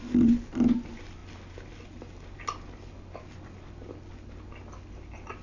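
Person chewing a mouthful of a fried chicken burger, with soft mouth clicks at irregular intervals. Two short low hums from the eater come about half a second and a second in, and they are the loudest sounds.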